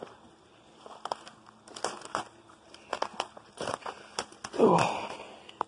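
Footsteps crunching and crackling through dry fallen leaves and debris while climbing a leaf-covered slope of old stone stairs, in irregular sharp crunches that start about a second in.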